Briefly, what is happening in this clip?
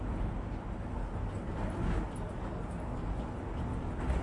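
Tramway du Mont Blanc electric rack-railway train running along its metre-gauge rack track: the steady running noise of the railcar and its wheels, heard from on board, with a few faint clicks.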